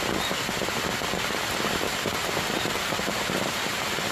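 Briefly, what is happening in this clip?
Steady rain falling on forest foliage and ground, a constant dense patter of many drops.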